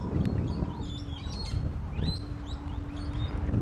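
Small wild birds chirping in the background: short, quick high calls in the first half, over a steady low rumble.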